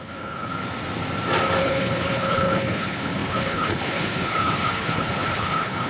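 Steady mechanical noise with a thin high whine held throughout, and a single sharp knock about a second in.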